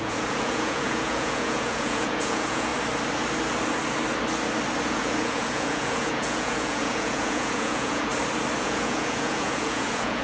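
Spray gun hissing as it lays down vinyl sanding sealer on a panel, with a brief break about every two seconds, and the hiss stops shortly before the end. A steady fan hum runs underneath.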